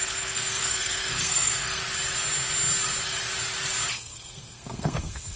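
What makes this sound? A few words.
drill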